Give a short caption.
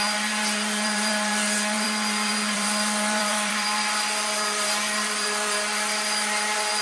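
Corded electric random orbital sander running steadily at full speed against carved Christmas-tree wood: a constant motor whine with the rasp of sandpaper on the wood.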